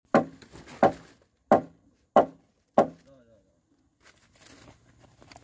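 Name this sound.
wood striking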